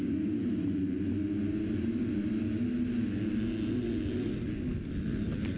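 Motocross bikes launching off the starting gate: the onboard bike's engine at full throttle, shifting pitch amid the engines of the field. Sharp clicks come in near the end.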